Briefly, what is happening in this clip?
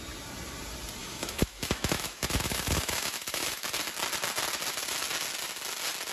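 Sony Fireworks crackling fountain firework spraying sparks with loud, continuous crackling.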